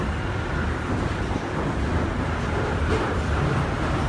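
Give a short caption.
Ride inside a London Underground 1995 Stock Northern Line train running through a tunnel.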